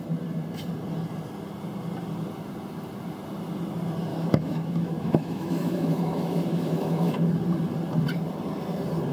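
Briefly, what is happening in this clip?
Steady mechanical whir with a constant low hum, like a running motor.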